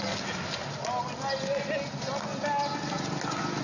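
Field hockey sticks striking balls on artificial turf: several sharp cracks of hits, the loudest about two and a half seconds in, with players' distant shouts and calls between them.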